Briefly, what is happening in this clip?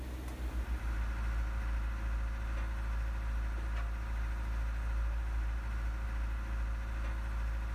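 Diesel machinery in a tugboat's engine room running steadily with a low hum.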